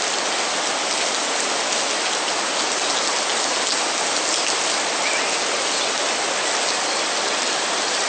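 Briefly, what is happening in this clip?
Steady rain falling, an even hiss of drops on the river and the grass, with scattered sharper ticks of single drops.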